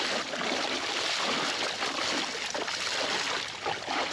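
Sea water splashing and churning in an irregular, continuous rush as a mako shark thrashes alongside the boat's hull while it is held at the gunwale.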